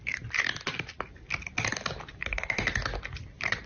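Crunchy chewing and biting sounds: rapid, irregular crisp crunches and clicks.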